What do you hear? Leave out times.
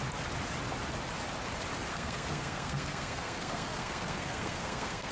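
Steady rain, an even hiss with scattered drop clicks and a few brief louder knocks.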